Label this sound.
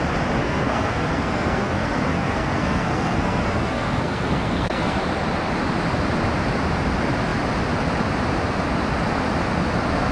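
river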